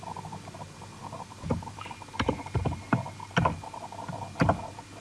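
Computer keyboard being typed on: about nine separate, unhurried keystrokes starting a couple of seconds in, over a faint steady low hum.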